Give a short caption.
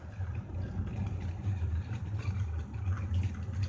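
Battery-powered Plarail-style toy freight train running on plastic track: a steady motor whir with wheels rattling over the track joints, swelling and fading as the train circles the loop.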